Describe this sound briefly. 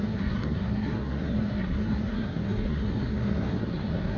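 CFMoto 800 ATV engine running steadily under throttle while it drives through muddy water, with water splashing.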